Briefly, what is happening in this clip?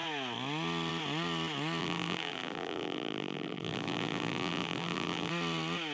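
Stihl MS 382 two-stroke chainsaw ripping a log lengthwise under load.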